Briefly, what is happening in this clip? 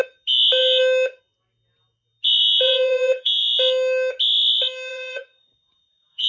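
Fire alarm intelligent sounder bases (System Sensor B200S) sounding the temporal-3 evacuation code in alarm.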